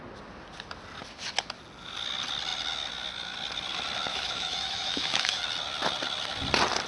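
Small battery-powered electric motor of a cheap toy RC off-road truck whining steadily as it drives, starting about one and a half seconds in after a few light clicks. A short loud scuffing noise comes near the end.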